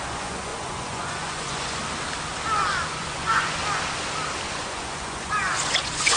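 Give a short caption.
Birds calling: many short, arching calls given in quick clusters, again and again, over a faint steady background.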